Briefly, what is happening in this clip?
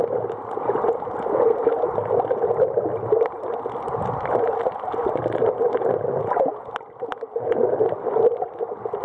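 Steady, muffled water noise picked up underwater by the camera's microphone: a continuous rushing hiss with no distinct events.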